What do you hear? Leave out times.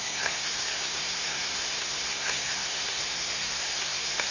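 Steady hiss of a hand-held plastic welder as gray TPO welding rod is melted onto a polypropylene headlight housing to build up a broken mounting tab.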